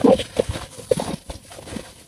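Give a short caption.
A plastic-gloved hand tossing cut carrot, jicama and tofu with seasoning in a stainless steel bowl: soft, scattered rustles and small clicks.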